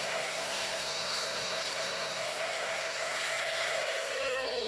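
Electric angle grinder with a worn-down cut-off wheel running at full speed, cutting through a rusted exhaust flange bolt on the catalytic converter, then switched off about four seconds in and winding down with a falling whine.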